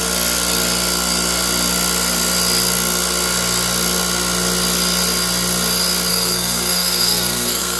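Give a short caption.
Bench grinder working on a steel ceiling-fan down rod.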